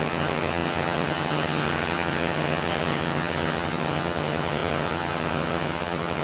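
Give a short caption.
Steady outdoor rushing noise with no distinct tones.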